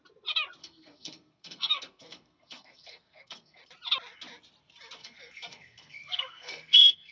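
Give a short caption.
Grey francolins calling.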